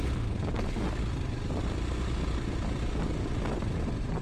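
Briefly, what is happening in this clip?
Honda CRF230F's air-cooled single-cylinder four-stroke engine running steadily at a fast idle of about 1,600 rpm just after a cold start, on full choke. The owner judges it a bit too much choke.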